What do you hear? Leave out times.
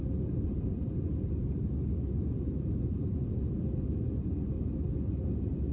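Steady, loud low rumble of an airliner's jet engines and airflow, heard inside the passenger cabin.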